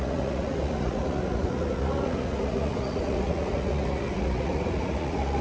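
Steady rumble of a moving vehicle, with a whine that slides down in pitch near the end.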